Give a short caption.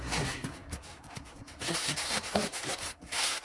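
Gritty scraping strokes of a metal straightedge dragged back and forth across a damp sand-and-cement floor screed to level it. A hand trowel scrapes and pats the mix alongside, in irregular repeated strokes.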